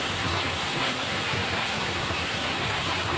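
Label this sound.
rooster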